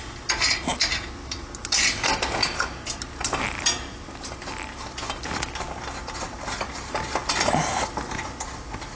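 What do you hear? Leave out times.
Irregular metal clicks and rattles as a manual crank jack is wound down and its holding pin worked loose.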